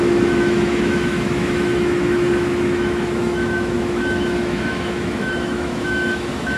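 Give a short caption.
Wheeled logging machine's diesel engine running past.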